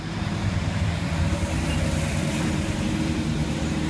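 A motor vehicle engine running steadily: an even, low hum with a rumble underneath.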